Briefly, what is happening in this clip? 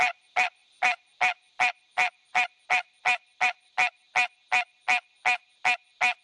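A frog calling.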